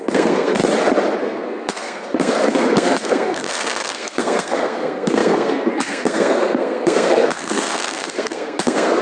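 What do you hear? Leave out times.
Fireworks going off: many overlapping bangs and crackles in quick succession.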